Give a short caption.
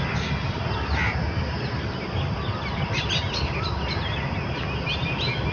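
Birds calling and chirping over a steady low rumble.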